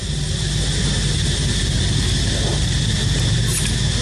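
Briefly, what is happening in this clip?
Steady drone of insects.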